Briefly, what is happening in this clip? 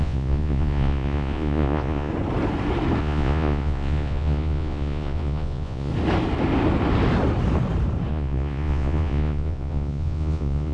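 Heavy wind buffeting an action camera's microphone during a downhill run on snow at speed, with the rushing hiss of snow sliding under the edges swelling at turns.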